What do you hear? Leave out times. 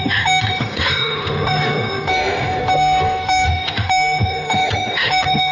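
A car's single-note warning chime repeating steadily, with sharp metallic clicks and clinks from a spanner working on the clutch pedal bracket under the dashboard.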